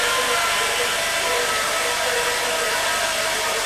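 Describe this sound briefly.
Milling machine running.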